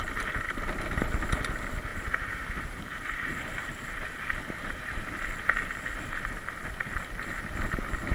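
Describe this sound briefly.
Mountain bike ridden over a bumpy dirt trail: irregular small rattles and knocks from the bike over the ground, with wind rumbling on the microphone under a steady high hiss.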